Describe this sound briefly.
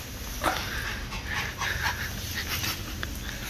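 A Pomeranian panting.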